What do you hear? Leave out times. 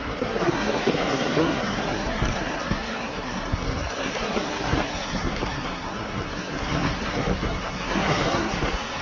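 Wind buffeting the microphone over small waves lapping on a rocky lakeshore, a steady rushing noise.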